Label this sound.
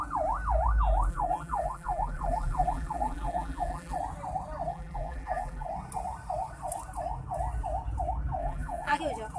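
siren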